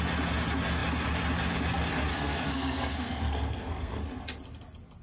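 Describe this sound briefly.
Manual Logan metal lathe running with a steady hum and a low, even pulse from the spinning spindle and chuck.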